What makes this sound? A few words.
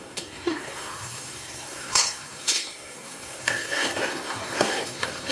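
frying food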